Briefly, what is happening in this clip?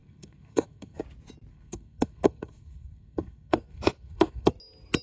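A cleaver chopping on a wooden cutting board: sharp knocks.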